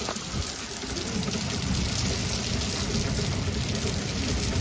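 Heavy rain pouring onto a wet concrete courtyard: a loud, steady hiss with a low rumble underneath.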